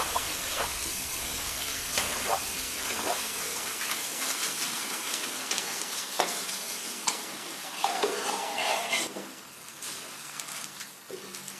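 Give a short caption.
Hiss of running water that thins and fades away.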